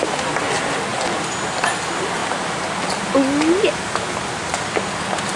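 A steady, even hiss of outdoor noise, with scattered small clicks and a short rising voice sound about three seconds in.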